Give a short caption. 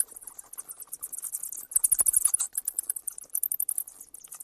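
Bats squeaking and chattering.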